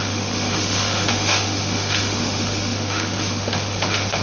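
Marker pen writing on a whiteboard: short, faint taps and squeaks as each letter is drawn, coming thicker near the end. A steady low hum runs underneath.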